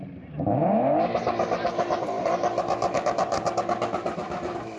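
Car engine revved hard: it climbs steeply about half a second in and is held at high revs with a rapid pulsing. Near the end it drops briefly and revs up again.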